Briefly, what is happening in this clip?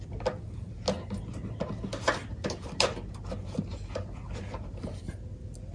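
Scattered light clicks and taps from hand tools and plastic trim as a windshield cowl panel is pressed into place and screws are handled.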